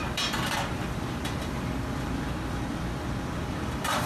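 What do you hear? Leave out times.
Steel kitchen pans clanking and a few knocks as a resting pan with a wire rack is handled and a steak is set on a wooden cutting board.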